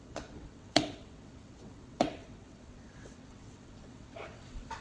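A spoon knocking against a mixing bowl while working fluffy slime: a light tap, then two sharp knocks with a short ring, about a second apart, followed by faint small clicks and rustling near the end.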